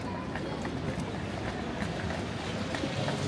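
Street ambience on a wet city street: a steady wash of traffic noise, with faint voices of passers-by.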